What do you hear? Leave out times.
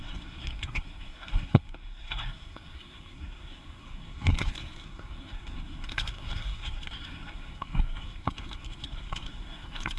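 Mountain bike clattering down a gravel trail: tyres crunching over stones, with chain and frame jangling and rattling, and a few sharp knocks from bumps.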